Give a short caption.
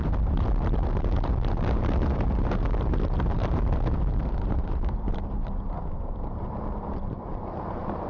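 Mercedes SLK at speed on a race track.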